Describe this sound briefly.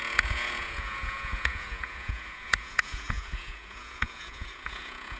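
Motocross bike engine running hard on a dirt track, heard from on board.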